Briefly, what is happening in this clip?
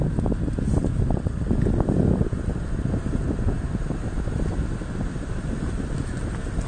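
Car driving along a road, a steady rush of engine, tyre and wind noise.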